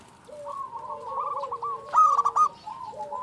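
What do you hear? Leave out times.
Zebra dove (perkutut) cooing.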